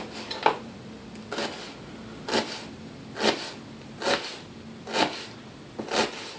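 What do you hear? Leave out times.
Kitchen knife cutting through an onion down onto a plastic cutting board.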